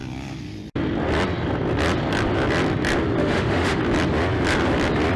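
Many pit bike and small motocross bike engines running together at a start line, throttles blipped over and over. This follows a sudden cut about half a second in, before which the sound is quieter engine noise of bikes out on the dirt track.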